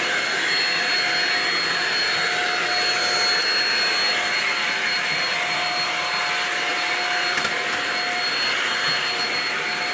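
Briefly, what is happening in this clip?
Shark DuoClean vacuum cleaner running steadily, a dense suction rush with a constant high motor whine.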